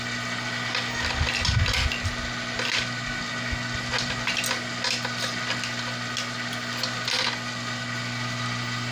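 Hot air rework station blowing steadily with a low hum while capacitors are desoldered from an amplifier circuit board, with scattered sharp clicks and crackles of a metal tool working on the board.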